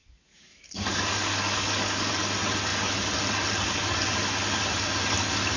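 Bosch Serie 6 front-loading washing machine beginning its water fill: about a second in, the inlet valve opens and water runs in steadily with a low hum. This is the start of the wash cycle.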